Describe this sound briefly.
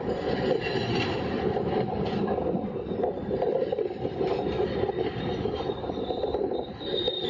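A passenger train rolling slowly past at very close range.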